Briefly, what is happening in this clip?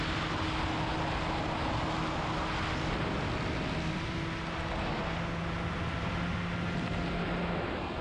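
Multirotor drone's electric motors and propellers running with rushing wind.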